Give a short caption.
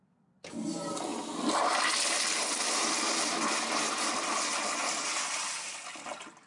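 Crane toilet flushing.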